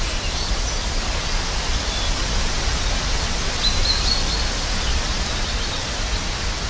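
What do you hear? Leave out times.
Steady outdoor background noise picked up by a nest camera's microphone: a low rumble under an even hiss, with a few faint, short high chirps scattered through it.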